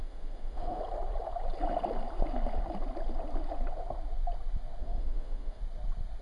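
Water gurgling and trickling around a kayak as it moves over calm creek water, over a low steady rumble. The sound cuts off suddenly near the end.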